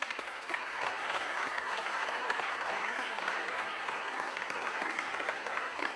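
Audience applauding: many hands clapping at once, starting suddenly and holding steady.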